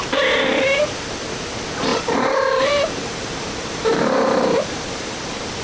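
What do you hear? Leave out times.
A cat meowing repeatedly.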